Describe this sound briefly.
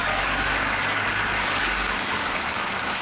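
Toyota Hiace van driving slowly away on wet pavement: a low engine hum over a steady hiss of tyres on the wet road.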